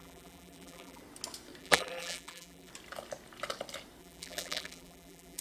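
Metal kitchen tongs clanking against a stainless steel stock pot while lifting cooked pasta out of it: one sharp, louder clank about one and a half seconds in, then lighter clicks and taps.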